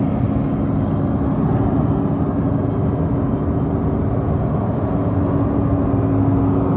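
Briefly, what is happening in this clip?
John Deere 4240 diesel tractor and John Deere 300 pull-type corn picker running steadily while picking ear corn.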